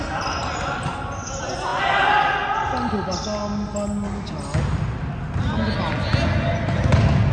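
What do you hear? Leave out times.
Basketball play on a hardwood court in a large, echoing gym: players' voices calling out.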